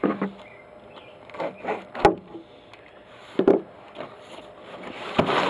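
A cardboard shipping box holding flat solar panels being handled and unpacked on wooden deck boards: scraping and rustling cardboard, with three sharp knocks about 2.1, 3.5 and 5.2 seconds in.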